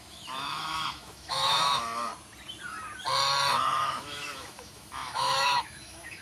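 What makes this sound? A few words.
goose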